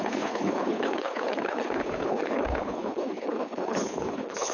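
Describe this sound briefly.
Passenger train running at speed, heard from an open coach door: a steady rush of wheels on rail and wind, broken by frequent clicks and rattles from the track.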